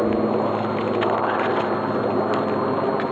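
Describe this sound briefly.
A steady low hum made of several even tones, like a motor running, with a few sharp clicks.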